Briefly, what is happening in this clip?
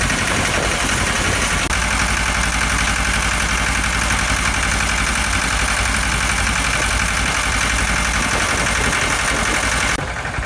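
Vintage stationary engine running steadily with a deep, continuous rumble, turning a long flat drive belt to belt-driven machinery.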